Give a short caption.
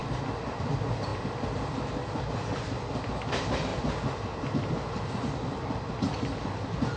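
Passenger train running along the track, heard from the carriage doorway: a steady rumble of wheels on rails with a few sharper clacks.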